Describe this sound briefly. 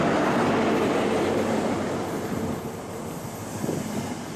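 ScotRail HST train running along the platform: the Mark 3 coaches rumbling past.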